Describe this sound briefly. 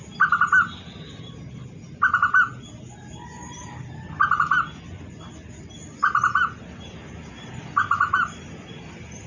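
Zebra dove (perkutut) cooing.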